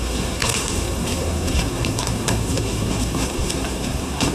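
Stiff, clay-like slime squeezed, stretched and pressed down by hand, giving faint scattered clicks and crackles, several close together about half a second in.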